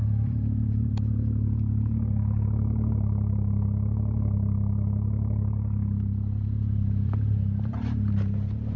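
BMW F30 335i's turbocharged 3.0-litre N55 inline-six idling steadily at the exhaust tips, freshly running a Stage 2 tune. The owner feels it may be misfiring and suspects the spark plugs.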